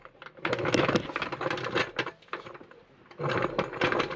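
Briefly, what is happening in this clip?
Hydraulic floor jack being pumped to lift a trailer axle.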